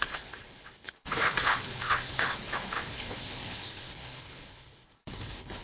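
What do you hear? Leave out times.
A spoon stirring and scraping in a hot pan with a light sizzle, the scrapes coming as quick sharp ticks. Part of it is dry gram flour (besan) being stirred as it roasts in a small pan. The sound comes in a few short stretches, each fading out.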